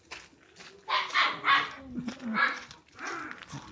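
A dog barking: a quick run of loud barks about a second in, then two more barks in the second half.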